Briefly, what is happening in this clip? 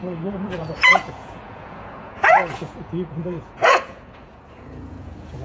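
A dog barking in sharp single barks, six in all.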